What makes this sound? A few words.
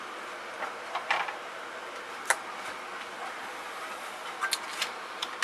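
handling noise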